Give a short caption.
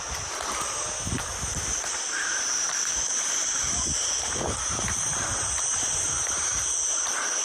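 Uneven footsteps on a dry dirt-and-stone hillside path, scuffing along at a climbing pace.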